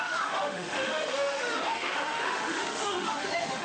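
Crowd of football spectators talking and calling out at once: many overlapping voices, steady throughout.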